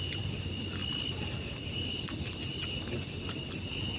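Insects, crickets among them, chirping steadily in a high-pitched chorus, with one pulsing call repeating over it. A single short click comes a little past two seconds in.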